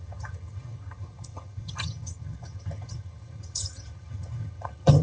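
Thick tamarind-and-coconut drumstick curry simmering in an open aluminium pressure-cooker pot, bubbles popping and plopping at scattered moments. A few louder pops come close together near the end.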